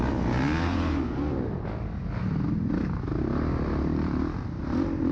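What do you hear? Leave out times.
Motocross bike engine heard from on board while racing on a dirt track, its note rising and falling several times as the rider accelerates and backs off.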